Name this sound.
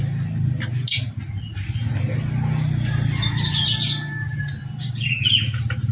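birds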